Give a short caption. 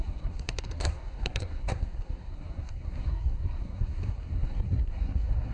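Wind buffeting the microphone of a handlebar-mounted camera over the rumble of a road bike's tyres on tarmac.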